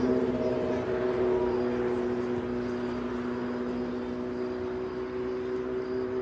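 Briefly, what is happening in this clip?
A steady engine drone made of several held tones.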